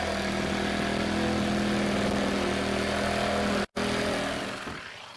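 Electric jigsaw running steadily as it cuts out a window opening in a playhouse. It breaks off for an instant about three and a half seconds in, then dies away near the end.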